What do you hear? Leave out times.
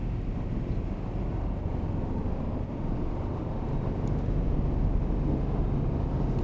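Tyre and road noise heard inside a Tesla electric car's cabin while it drives: a steady low rumble.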